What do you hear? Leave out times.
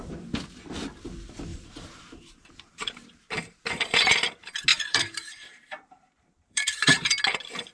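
Irregular knocks, clanks and clinks of handling on a John Deere self-propelled sprayer, with footsteps on its metal steps and platform and a plastic fill cap being worked off. No engine is running.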